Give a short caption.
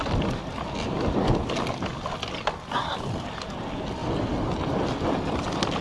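Electric mountain bike riding fast over a dirt forest trail: knobbly Maxxis Magic Mary tyres rolling and the bike rattling, with frequent sharp knocks from bumps, and wind buffeting the handlebar-mounted microphone.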